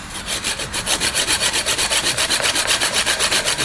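Hand hacksaw cutting through a thick-walled steel tube in quick, even strokes.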